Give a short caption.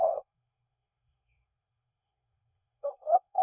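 Spotted dove cooing.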